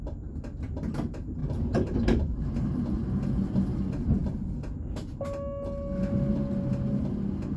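Tram running slowly over a rail junction: a low rumble with repeated sharp clicks and knocks as the wheels cross the switch and crossing rails. Near the end a steady mid-pitched tone sounds for about two seconds.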